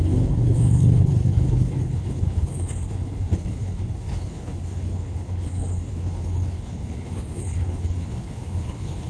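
Outdoor background: a steady low rumble, a little louder in the first two seconds, with faint high chirps every couple of seconds.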